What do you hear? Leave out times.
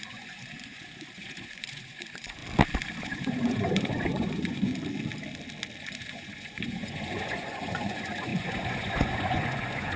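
Scuba divers breathing through their regulators underwater.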